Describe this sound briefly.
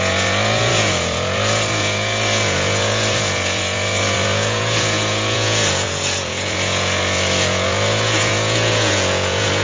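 Backpack four-stroke brush cutter with a Chinese-made Honda-type engine, running at high speed while cutting tall grass. Its pitch wavers up and down as the blade swings through the grass and takes load.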